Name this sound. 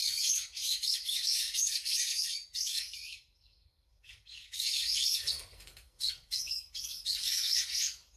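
songbirds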